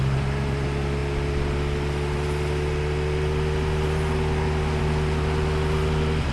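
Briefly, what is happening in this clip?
Motorcycle engine running at a steady cruise over road and wind noise.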